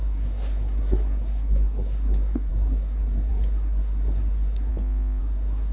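Steady low electrical hum with a faint higher tone, under light irregular taps and clicks from writing on a board, about two or three a second.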